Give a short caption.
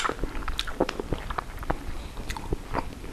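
Close-up eating sounds: wet chewing with many short, sharp clicks and crackles as a sauce-coated lobster tail is picked apart by hand.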